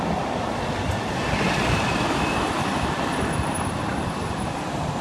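City street noise: a steady low rumble of car traffic on cobblestones.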